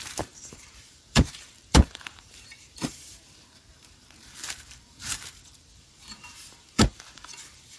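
Hand digging tool chopping into dry, stony soil: a series of sharp strikes, unevenly spaced at about one a second, as the hole around a wild yam tuber is dug deeper.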